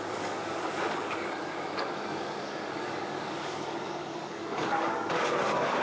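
Demolition machinery working on a factory building: a steady rumble with a few faint clanks, then a louder rush of noise for about a second and a half near the end.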